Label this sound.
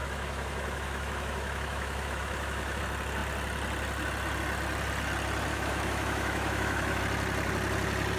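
tractor engine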